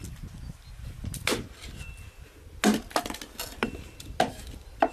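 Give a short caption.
Hatchet chopping dry sticks into kindling on a wooden chopping block: a long series of sharp, irregular chops and cracks of splitting wood.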